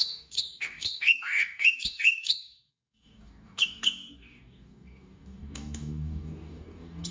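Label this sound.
myna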